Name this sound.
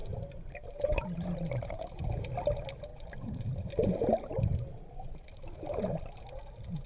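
water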